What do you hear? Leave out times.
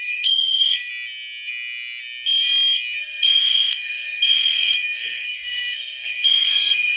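Two fire alarm horns sounding together.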